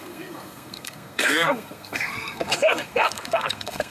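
Men's voices: a sudden short, loud cry about one and a half seconds in, then indistinct talking and laughter.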